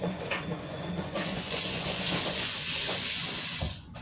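Kitchen sink tap running full as hands are rinsed under it, shutting off just before the end. Aluminium foil crinkling before the tap opens.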